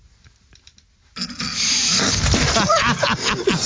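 A quiet pause of about a second and a half, then a sudden spluttering burst as a mouthful of water is spat out into a metal dustbin, followed by laughter.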